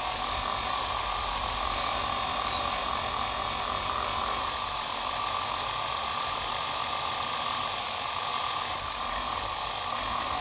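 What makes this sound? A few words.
belt grinder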